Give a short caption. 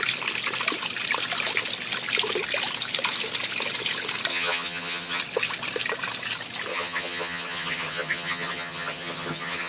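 Small rock-garden fountain trickling steadily.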